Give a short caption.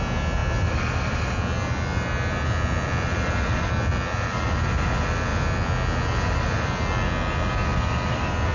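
Electric hair clippers buzzing steadily while shaving a man's head.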